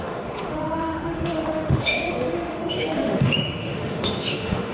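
Table tennis rally: a celluloid ball struck back and forth, a handful of sharp, irregularly spaced clicks of ball on bats and table, with short high squeaks in between.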